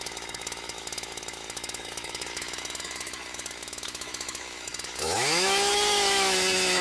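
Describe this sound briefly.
Shindaiwa E1045S two-stroke chainsaw idling.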